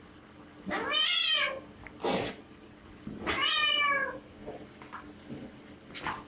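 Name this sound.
cat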